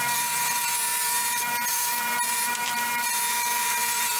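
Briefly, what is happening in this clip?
Bench grinder running a cloth buffing wheel with a small metal letterpress quoin pressed against it: a steady motor whine over the hiss of the part being buffed, with a few light clicks.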